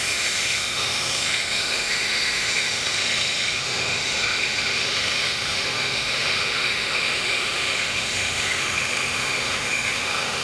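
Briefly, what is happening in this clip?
DeWalt scroll saw running steadily, its reciprocating blade cutting through a wooden puzzle blank.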